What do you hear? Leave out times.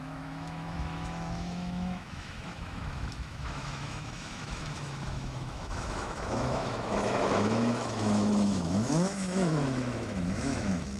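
Rally car engines revving hard on a gravel stage, the pitch climbing through the gears and dropping off the throttle.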